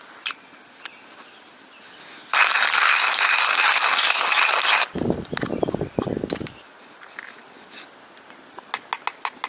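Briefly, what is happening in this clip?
Camp gear being handled: two spells of crinkling, rustling noise, a brief low rumble.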